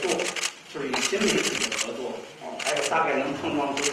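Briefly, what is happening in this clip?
Camera shutters clicking in several rapid bursts.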